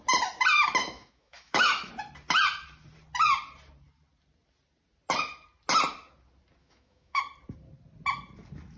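Squeaker in a plush caterpillar dog toy squeaking as a corgi puppy bites it: quick runs of short squeaks, with a pause of about a second halfway through and weaker squeaks near the end.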